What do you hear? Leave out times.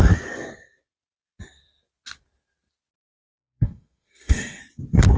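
A man sighing and grunting with effort as he works, broken by a few short clicks and knocks.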